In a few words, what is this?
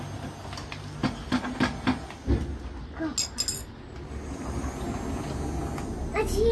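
child voice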